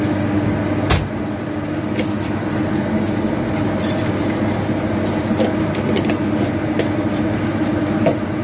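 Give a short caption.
A steady mechanical hum with a constant low tone runs under scattered clinks and knocks of a frying pan and cooking utensils.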